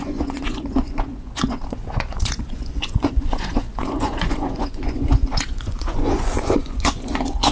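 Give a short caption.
Close-miked chewing and wet mouth sounds of someone eating Korean blood sausage (sundae), a dense run of small irregular clicks and smacks.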